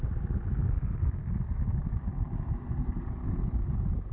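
Engine of a car running as it drives over a rough grass field, a steady low rumble with uneven jolts.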